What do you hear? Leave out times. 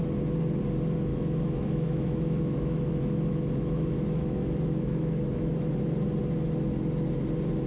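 Robinson R44 helicopter in flight: a steady, loud drone of its six-cylinder Lycoming piston engine and rotors, with a faint high whine that wavers slightly.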